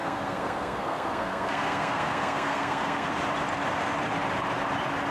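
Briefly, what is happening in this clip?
Steady road traffic noise with a low engine hum underneath.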